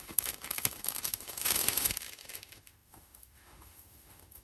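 Clear plastic bag crinkling loudly as a folded T-shirt is pulled out of it, dropping after about two seconds to faint rustles.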